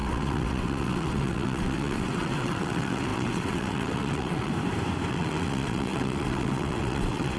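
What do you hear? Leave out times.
Kubota DC-105X combine harvester working a rice crop, its diesel engine and threshing machinery running with a steady, loud mechanical drone.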